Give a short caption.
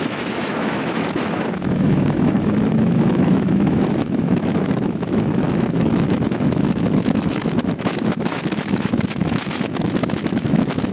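Buell Ulysses XT motorcycle's air-cooled V-twin engine running while riding, mixed with wind rushing over the microphone.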